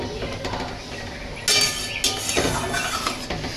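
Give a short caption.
A spatula stirring a thin curry in a metal kadai, knocking and scraping against the pan with about eight sharp knocks at irregular intervals. The pan rings briefly after some of the knocks.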